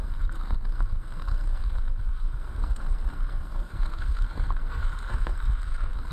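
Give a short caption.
Mountain bike riding fast along a dirt forest trail, heard through a rider-mounted action camera: continuous wind buffeting on the microphone over tyre rolling noise, with occasional clicks and rattles from the bike.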